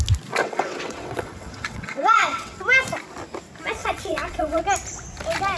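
Young children's voices: short, high-pitched calls and exclamations, the loudest about two seconds in.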